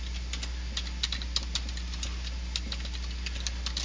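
Computer keyboard being typed on, keys clicking in an irregular run of keystrokes over a steady low hum.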